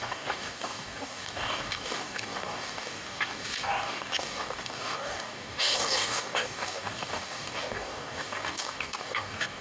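A person chewing stir-fried squid, with scattered wet mouth clicks and smacks. The loudest sound is a slurp about five and a half seconds in, as a piece is sucked off the chopsticks.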